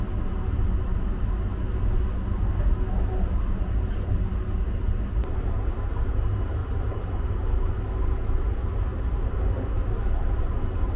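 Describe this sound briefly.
Steady low rumble of the Sunrise Express, a 285 series electric sleeper train, running, heard from inside the carriage with a few faint steady hum tones over it.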